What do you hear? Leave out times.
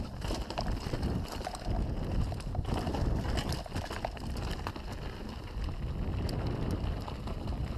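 Canyon Strive enduro mountain bike descending rough, rocky singletrack, heard from a camera mounted on the rider: wind buffeting the microphone over tyres rolling across stones and dirt, with the bike knocking and rattling over bumps.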